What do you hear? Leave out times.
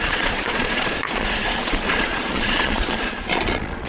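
Mountain bike being ridden along a dirt singletrack trail: tyre noise on the ground with frequent clicks and rattles from the bike, and wind on the microphone.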